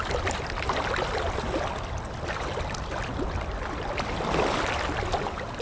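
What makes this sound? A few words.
stream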